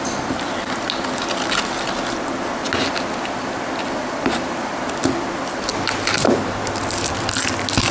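Wooden craft stick stirring freshly activated glue slime in a plastic bowl, with faint scraping. About five and a half seconds in, a run of sharp clicks and taps begins.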